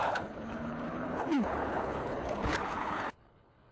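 Motorcycle on the move heard through a bike-mounted camera: loud engine, road and wind noise with a couple of sharp knocks and a brief falling tone midway. About three seconds in it drops abruptly to a faint wind hiss.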